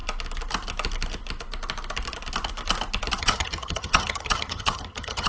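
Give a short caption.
Fast typing on a vintage Unitek K-150L keyboard with unmodified vintage Cherry MX Black linear switches.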